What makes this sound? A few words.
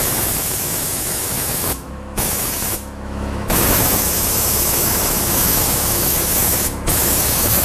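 paint sprayer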